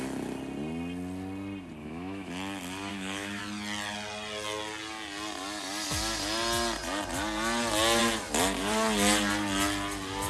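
Desert Aircraft DA-120 twin-cylinder two-stroke petrol engine of a 103-inch Extra NG RC aerobatic plane, swinging a large propeller through takeoff and aerobatics, its pitch rising and falling again and again with the throttle. A low rumble with crackling joins about six seconds in.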